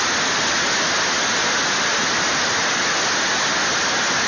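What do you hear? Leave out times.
Marble-sized hail drumming on a tin roof in a dense, steady, very loud roar with no let-up.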